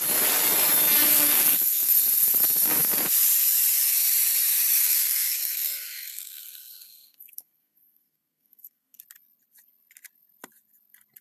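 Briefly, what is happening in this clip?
Small electric angle grinder cutting through the thin metal mounting tabs of oval speakers with an abrasive disc, in two loud passes with a short let-up between them.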